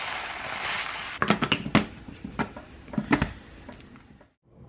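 Uncooked rice grains pouring from a bag into a plastic storage container, a steady hiss that fades out about a second in. Then several clicks and knocks as the plastic container and its lid are handled on a stone countertop.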